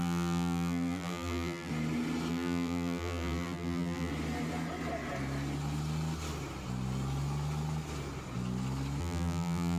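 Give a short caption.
Two diesel tractor engines working at full load in a tug-of-war pull.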